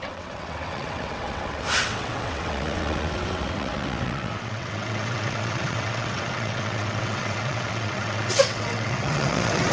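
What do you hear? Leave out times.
Diesel engine of an International rear-loader garbage truck idling, with two short air-brake hisses.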